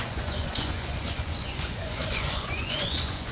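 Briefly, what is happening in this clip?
A few sharp knocks from handling cookware and firewood at a wood-fired clay stove.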